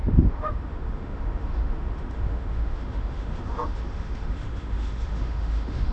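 Wind rumbling on the microphone, with scattered faint bird chirps and a short bird call about three and a half seconds in.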